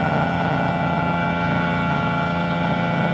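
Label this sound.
television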